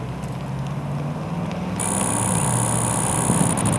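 A Porsche Panamera approaches with a low engine hum. About halfway in, a high-pitched steady buzz starts from the Sony A9 III firing a 120-frames-per-second continuous burst, and near the end it breaks into rapid pulses, about ten a second.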